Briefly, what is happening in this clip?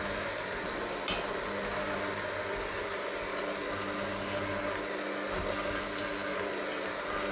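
Electric hand mixer running steadily, its beaters churning a crumbly flour mixture in a stainless steel bowl.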